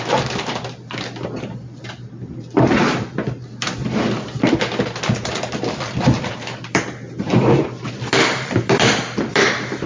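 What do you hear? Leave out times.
Handling noise from unpacking: clear plastic bags crinkling and rustling, with scattered sharp knocks and clicks from hard plastic parts and the rifle case.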